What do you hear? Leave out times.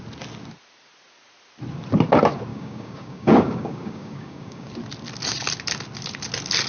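Wrappers of trading-card packs crinkling and tearing as packs are ripped open by hand, in several bursts.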